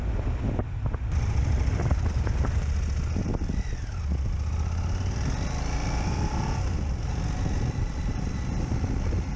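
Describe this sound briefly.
Wind buffeting a helmet-mounted camera's microphone while an adventure motorcycle rides a dirt two-track, with the engine and the tyres on loose dirt underneath and scattered knocks from bumps.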